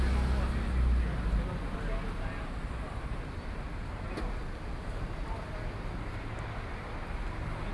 Jilin Rd., Taipei City - on the Road
walking on the road, Environmental sounds, Traffic Sound, Walking towards the north direction
Taipei City, Taiwan, 3 April 2014